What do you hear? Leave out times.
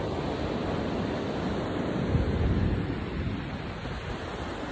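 Ocean surf breaking and washing up a sandy beach, a steady rushing noise.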